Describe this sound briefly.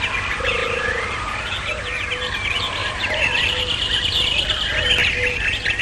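A chorus of wild birds chirping and singing.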